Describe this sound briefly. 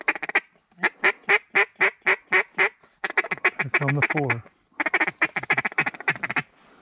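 A hand-blown duck call worked by a hunter at incoming ducks.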